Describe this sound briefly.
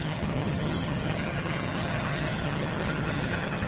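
Diesel locomotive air horn sounding a chord of several tones.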